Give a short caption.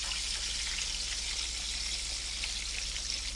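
Buttermilk-battered chicken deep-frying in hot oil in a pot: a steady sizzle with fine crackling.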